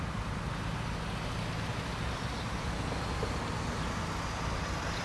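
Steady outdoor background noise: a low rumble and hiss with a faint hum, holding an even level with no distinct events.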